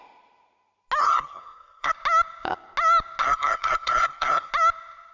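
Korg Triton VST 'FemaleVoice1 SW1' preset from the Trance Attack expansion playing a sampled female vocal. It opens with one vocal hit that falls in pitch, then a run of about a dozen short, clipped vocal notes at one pitch, roughly three to four a second, stopping shortly before the end.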